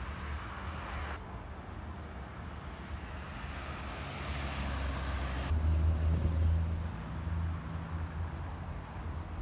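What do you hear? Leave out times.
Road traffic: vehicle engines running and passing, with a steady engine hum for the first part and a few louder vehicles swelling past.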